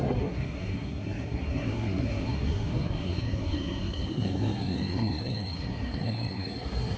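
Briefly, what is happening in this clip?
Indian Railways LHB passenger coaches rolling slowly past on arrival, a continuous rumble of wheels on rail.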